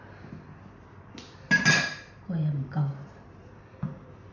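Steel cleaver blade clanking against the work surface as it is pressed flat on wrapper dough and lifted: light taps, and one loud metallic clank with a short ring about one and a half seconds in.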